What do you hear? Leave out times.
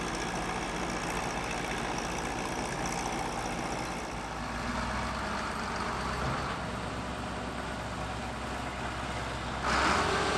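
Heavy engines of vintage earthmoving machinery running steadily at idle.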